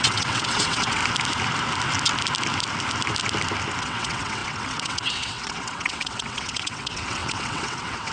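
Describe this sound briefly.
Skis hissing and scraping over groomed snow during a downhill run, with many small crackles in the noise.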